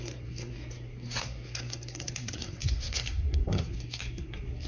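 Scissors snipping open a foil trading-card booster pack: scattered light clicks and crinkles of the wrapper, with a couple of soft low thumps about three seconds in.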